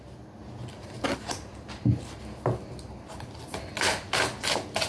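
Deck of tarot cards being shuffled by hand: scattered soft card flicks and slaps, with a quicker run of them about four seconds in.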